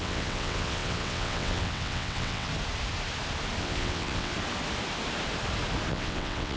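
Waterfall pouring steadily: a loud, unbroken rush of falling water.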